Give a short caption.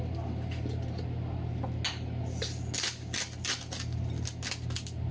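Salt and pepper being dispensed over a salad in a glass bowl: a series of short, sharp clicks and taps in irregular clusters.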